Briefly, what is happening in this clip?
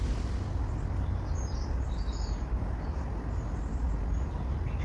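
Outdoor ambience.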